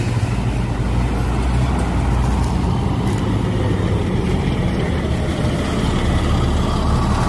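Double-decker coach's diesel engine running steadily with a low, even rumble.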